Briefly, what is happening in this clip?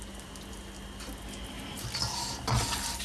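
Raw rump steak being squeezed and rubbed with seasoning by hand in a stainless steel bowl.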